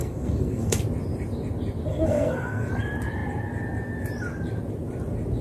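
A faint bird call over low steady background noise: one long, slightly arching note starting about two seconds in and lasting a couple of seconds. A few small clicks are also heard.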